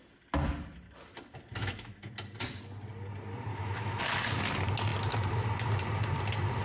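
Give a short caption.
Hot oil in an electric deep fryer sizzling and crackling steadily as meatballs fry, over a low hum.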